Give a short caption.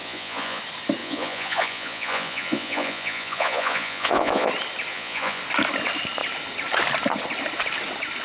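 River water sloshing and splashing around a wooden dugout canoe and a man wading in the shallows.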